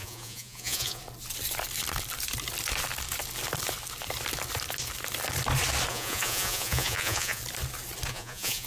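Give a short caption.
Blocks of reformed gym chalk crushed and crumbled by hand: irregular soft crunches and crackles as the chalk breaks apart and powder falls into the bowl.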